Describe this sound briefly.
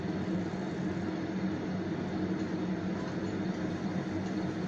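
Pork sizzling in a nonstick wok while a spatula scrapes and clinks against the pan, scooping the meat out. The sizzle fades.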